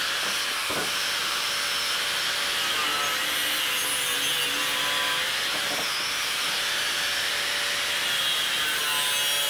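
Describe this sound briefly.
Angle grinder with a cutting disc cutting through bicycle frame tubing, a steady shrill grinding. Its motor tone dips and recovers as the disc is pressed into the metal.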